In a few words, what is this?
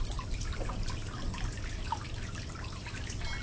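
kitchen handling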